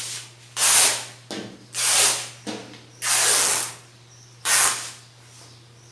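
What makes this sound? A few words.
fabric tearing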